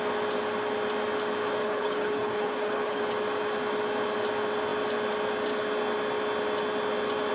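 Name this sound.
radiation counter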